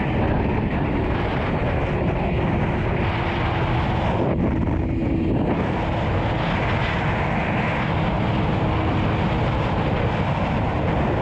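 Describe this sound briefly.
Suzuki GSX-R1000 K5's inline-four running at a steady cruise under heavy wind rush, as heard while riding.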